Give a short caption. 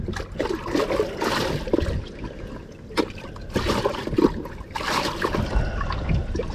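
Water trickling and sloshing in a bass boat's open livewell, with scattered knocks from handling on the deck.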